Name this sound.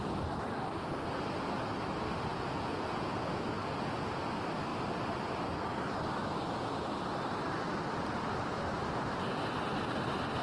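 waterfall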